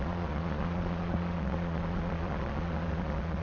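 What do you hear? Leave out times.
Steady hiss with a low electrical hum, the background noise of an old archival film recording, with nothing else sounding.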